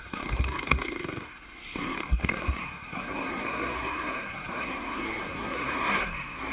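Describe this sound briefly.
Honda CRF150R's single-cylinder four-stroke engine revving up and down, rising and falling in pitch again and again as the dirt bike is ridden round a motocross track, heard from the rider's helmet.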